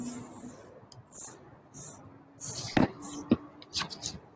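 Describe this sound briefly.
Aerosol spray paint can hissing in bursts against a mural surface.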